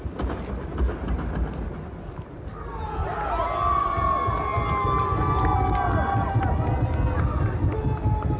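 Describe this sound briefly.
Footsteps on snow and a low, uneven rumble of wind on the microphone.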